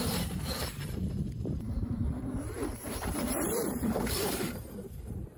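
Electric RC car running on an 8S battery, driven hard on paddle tires across sand: its motor whines up and down in pitch over a steady rush of tire and sand noise. The sound fades near the end as the car pulls away.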